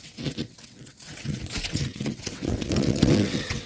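Gold foil origami paper crinkling and rustling in irregular crackles as hands press and flatten the folded layers of a model. It grows louder about halfway through.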